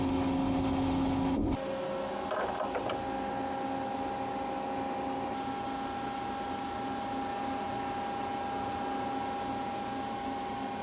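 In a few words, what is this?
machining centre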